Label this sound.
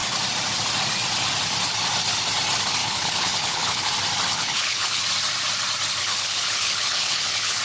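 dragster engine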